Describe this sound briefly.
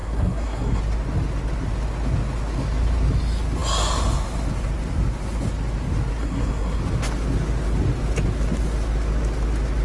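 Heavy rain pounding on a car's roof and windshield, heard from inside the cabin over a steady low rumble of the car on the wet road.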